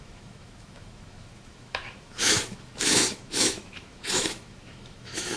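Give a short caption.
A man slurping miso ramen noodles off chopsticks.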